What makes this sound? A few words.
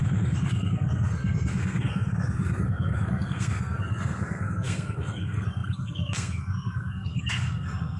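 engine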